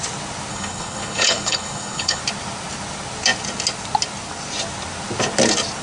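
Small irregular clicks and taps of metal lead posts being pushed into the drilled holes of the terminal strips on the case lid. The sharpest click comes a little under one and a half seconds in, with a cluster of softer taps near the end.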